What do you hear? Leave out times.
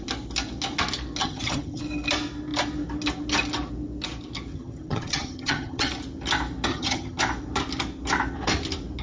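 Hydraulic shop press being pumped by its bottle-jack handle, a rhythmic metallic clack with each stroke, as it presses a new pinion bearing onto a differential pinion.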